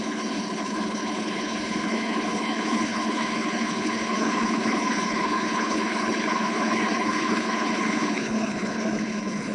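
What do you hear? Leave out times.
Simulated truck diesel engine sound from the RC model's sound module, played through its small speakers.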